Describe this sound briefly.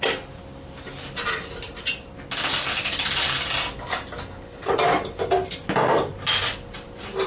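Clicks, knocks and coin rattles from a circa 1930 two-piece payphone's switchhook and internal coin mechanism.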